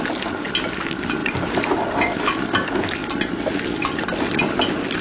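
Water at a boil in a frying pan as broccoli, cauliflower and carrot pieces blanch in it: a steady bubbling with many small pops.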